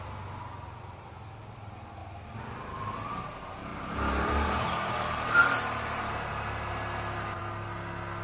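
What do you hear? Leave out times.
Distant Yamaha YBR125 single-cylinder four-stroke engine revving up and down in short bursts as the motorcycle is ridden through the cones.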